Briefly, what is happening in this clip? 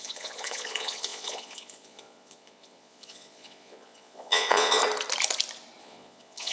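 Crushed tomatoes pouring from a glass canning jar into a plastic zip-top freezer bag in several separate bursts, with clinks of the glass jar.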